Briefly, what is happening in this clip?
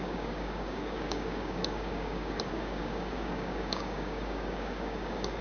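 Computer mouse button clicking: about seven separate short, sharp clicks at uneven intervals, over a faint steady background hum.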